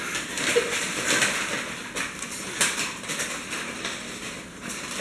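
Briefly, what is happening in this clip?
Yellow paper burger wrapper crinkling and rustling as it is handled, a run of irregular sharp crackles.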